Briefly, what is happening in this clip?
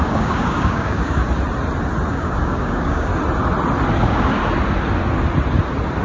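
Steady rumble of distant city traffic, with wind buffeting the microphone.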